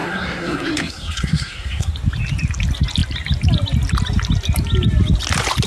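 Hands sloshing and splashing in shallow muddy water as mud is churned and scooped, with a louder splash about five and a half seconds in. At the start, one drawn-out animal call that rises and falls in pitch.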